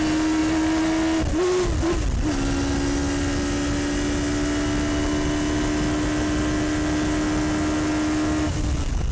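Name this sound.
race car engine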